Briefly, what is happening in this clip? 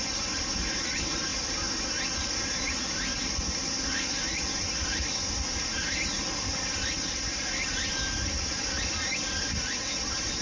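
Chorus of cicadas calling steadily, a continuous high-pitched drone with many short repeated chirps layered over it.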